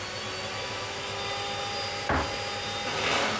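Electric hand mixer running steadily in a bowl of batter, with a sharp knock about two and a half seconds in and a short hiss near the end.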